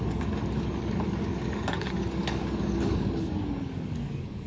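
Mack LE rear-loader garbage truck's engine and hydraulic packer running under load as it compacts tree branches, with a couple of sharp cracks of wood breaking about two seconds in. A little past three seconds the whine drops in pitch and the sound eases off slightly.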